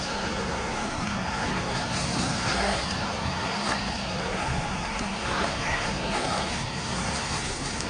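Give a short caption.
Electric pressure washer running with a steady hum while its lance sprays water against a motorcycle's bodywork, giving a constant hiss of spray.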